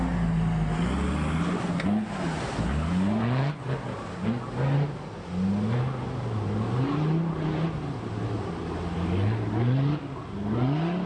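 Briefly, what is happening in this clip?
An off-road 4x4's engine revving up and dropping back over and over, with scattered sharp knocks and clunks.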